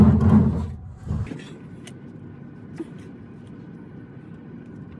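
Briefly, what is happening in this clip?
Handling noises from working under a vehicle while the oil filter comes off.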